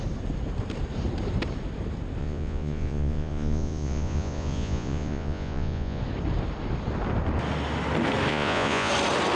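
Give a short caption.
Wind rushing over the onboard camera's microphone on a homemade electric go-kart, with a faint steady high whine.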